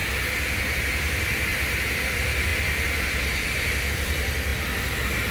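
Steady hissing noise over a low rumble from a crane running while it lifts a big rock breaker on its hook.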